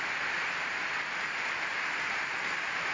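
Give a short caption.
Heavy rain pouring down steadily, a dense even hiss of a tropical downpour.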